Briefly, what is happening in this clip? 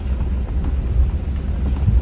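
Low, steady engine rumble of vehicles driving slowly along a rough dirt trail.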